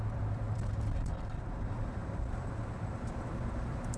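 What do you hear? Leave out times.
A car driving at road speed: a steady low engine hum over tyre and road noise.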